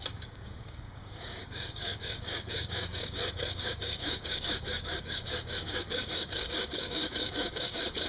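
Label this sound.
hand saw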